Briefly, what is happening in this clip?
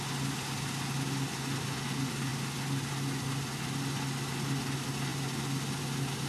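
A steady motor hum: one constant low tone with an even hiss over it, unchanging in pitch or level.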